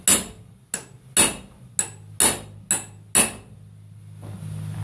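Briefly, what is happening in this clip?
Hammer blows on steel.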